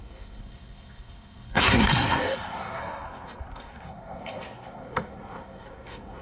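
A single rifle shot from a lightweight competition rifle about one and a half seconds in, its report trailing off over about a second, then a short, sharp click a few seconds later.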